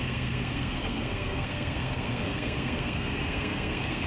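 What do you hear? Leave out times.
The 8.1-litre aluminium V16 engine of a 1932 Marmon Sixteen running steadily as the car is driven slowly, heard from inside the cabin.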